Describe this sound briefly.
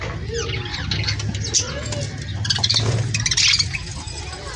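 A colony of budgerigars chirping in short, scattered calls, a few of them sharp and loud, over a low steady hum.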